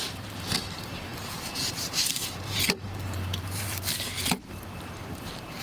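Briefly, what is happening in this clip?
A knife being worked in short sawing strokes along a pompano's backbone to cut away a fillet, a continuous rasping scrape of blade on flesh and bone. A steady low hum runs underneath.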